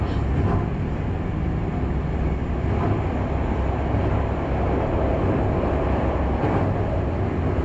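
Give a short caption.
Onboard sound of a Kobe Municipal Subway 6000 series train accelerating away from a station: the traction motors whine in several tones that rise steadily in pitch, over a heavy rumble of wheels on rail.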